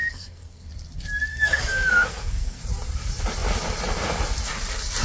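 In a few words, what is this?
hose water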